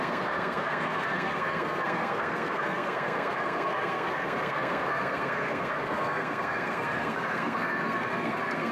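Three-rail O gauge model train running steadily along the track, heard from a flat car in the train: a continuous rolling clatter of wheels on rail with a steady high hum.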